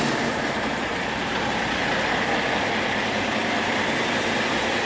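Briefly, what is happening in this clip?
2015 Cummins ISX15 inline-six diesel engine being started on a test stand.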